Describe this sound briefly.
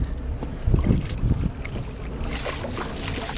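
Wind buffeting the microphone over choppy water slapping against the hull of a small boat, with scattered knocks.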